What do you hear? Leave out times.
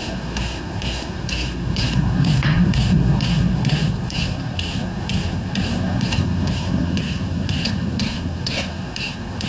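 Brass wire brush scrubbed rapidly back and forth over a hot forged steel leaf on the anvil, a rhythmic run of rasping strokes that rubs a thin brass finish onto the steel.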